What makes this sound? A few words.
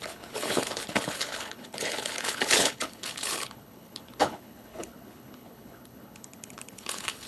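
card pack wrapper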